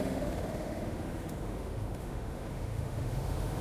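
An engine running steadily with an even low hum, with a couple of faint clicks.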